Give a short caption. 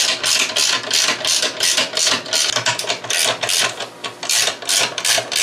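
Socket ratchet with an extension clicking in rapid, even runs as a bolt on the radiator's air scoop is turned, with a few short pauses.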